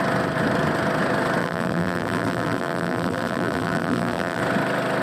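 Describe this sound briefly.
Small boat engine running steadily and driving a wooden longboat along a river.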